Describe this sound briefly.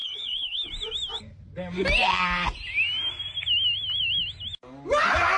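People screaming in fright at scare pranks.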